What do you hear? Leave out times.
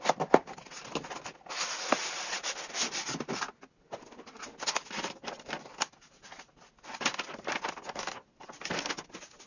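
Clear plastic bag crinkling and rustling as it is handled and opened, with the metal construction-set strips and parts inside clinking against each other.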